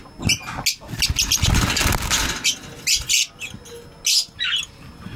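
Lovebirds calling in short, sharp, high-pitched chirps and squawks, one after another, with a brief rustling noise about one and a half seconds in.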